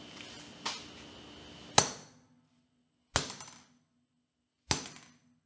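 A hammer striking down on an iPhone four times, about one to one and a half seconds apart. Each blow is a sharp crack with a short ring, and the second is the loudest.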